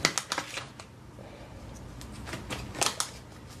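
Light handling noises: a cluster of short taps and rustles in the first second, then a quiet stretch, then another few taps and rustles about three seconds in, as small craft items and their plastic packaging are picked up from the table.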